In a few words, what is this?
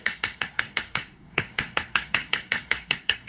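hammer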